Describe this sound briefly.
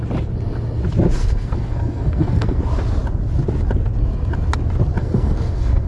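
Wind buffeting the microphone with a steady low rumble, over which come scattered light clicks and knocks as fishing gear is handled.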